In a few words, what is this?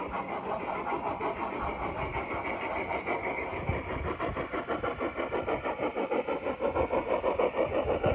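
model train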